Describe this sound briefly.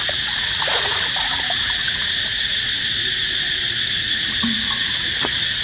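Steady chorus of chirring insects, with small water splashes and a few sharp clicks as a plucked chicken is washed by hand at the water's edge.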